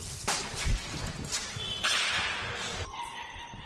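Handling noise from a handheld camera on the move, with footsteps and a few sharp knocks; the loudest knock comes about a second in, and a rushing hiss follows between two and three seconds in.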